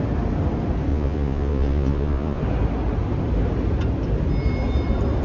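Steady low rumble of a large indoor shopping mall's background noise, with a few faint clicks. Brief thin high tones sound about four and a half seconds in.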